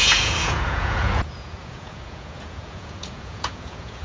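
Handling noise as an electric-scooter charger and its cable are picked up and the plug is connected: a short scraping rustle, a low rumble that cuts off suddenly about one and a half seconds in, then a couple of faint clicks.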